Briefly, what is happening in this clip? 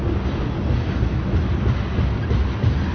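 A freight train's cars rolling past at steady speed: a continuous rumble with wheels clicking over the rail joints.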